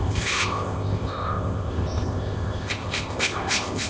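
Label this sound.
straight razor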